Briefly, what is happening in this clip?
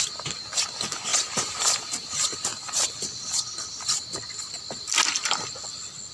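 Scattered rustling and crackling of dry grass and brush as someone searches through it for grasshoppers.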